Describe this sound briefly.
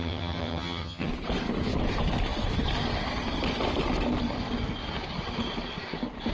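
Mountain bike riding fast down a bumpy dirt trail: tyres rumbling over the ground and the bike rattling over roots and bumps, with wind on the microphone.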